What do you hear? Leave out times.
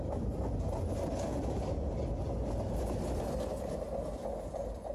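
Freight train cars rolling past close by.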